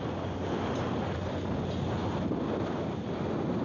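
Wind buffeting the microphone over the rush of seawater along a fishing boat's hull, with a steady low hum underneath.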